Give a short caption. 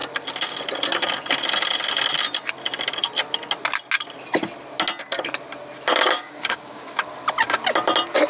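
Hand ratchet wrench clicking in long quick runs as the bolts of a car's rear brake caliper are backed out.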